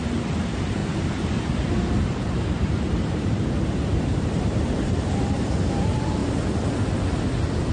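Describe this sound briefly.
Loud, steady ocean surf.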